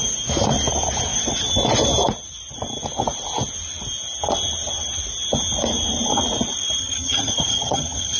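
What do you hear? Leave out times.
A steady high-pitched whine runs throughout, over irregular knocks and sloshing of people wading in shallow river water.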